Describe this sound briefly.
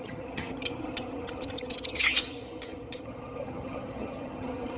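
Centre lathe cutting seal grooves in a steel hydraulic piston, with cutting coolant spraying over the work.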